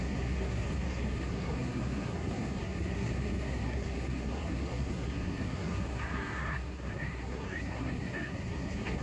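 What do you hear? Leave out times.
Fire truck's diesel engine running steadily while it drives its pump, a constant drone with a steady low hum. Faint voices come through now and then.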